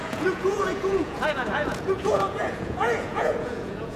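Indistinct shouting voices from ringside during a kickboxing bout, continuing in short calls throughout, with no clear strikes heard.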